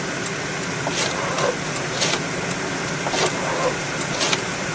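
Inside a moving car: windshield wipers sweeping about once a second over the steady hum of the car driving.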